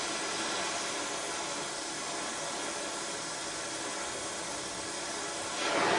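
Gas torch flame hissing steadily as it heats a steel crank web so the web expands for a shrink fit onto the shaft; the hiss gets louder about five and a half seconds in.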